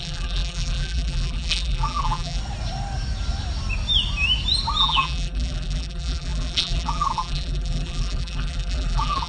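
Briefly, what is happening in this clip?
Birds calling.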